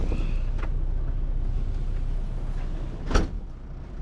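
Folding aluminium bunk ladder being stowed against the upper bunk: a faint click just under a second in and a sharp metal clack about three and a half seconds in as it is latched, over a steady low hum in the cab.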